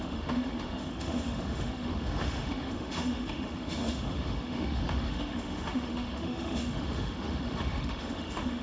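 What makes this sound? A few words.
electric train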